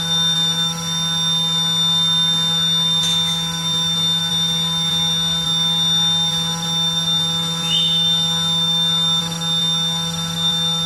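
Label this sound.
machine hum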